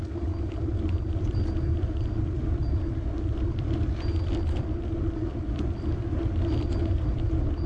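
Riding a bicycle on a road: a steady low rumble of tyres and wind on the microphone, with scattered light clicks and rattles.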